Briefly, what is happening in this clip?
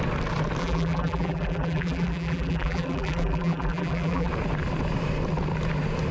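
Mountain bike riding down a dirt and gravel trail, heard from a handlebar-mounted camera: a steady rushing tyre and ride noise with a constant low hum and frequent small rattles and knocks over the rough ground.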